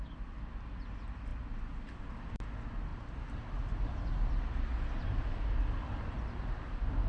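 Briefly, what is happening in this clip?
A tabby cat eating dry kibble from a plastic bowl, with faint scattered crunching clicks.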